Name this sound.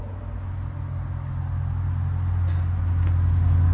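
tool handling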